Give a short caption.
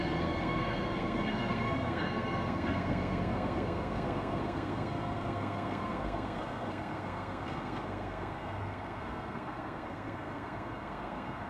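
Stadler GTW diesel multiple unit pulling out and moving away, its diesel engines running steadily.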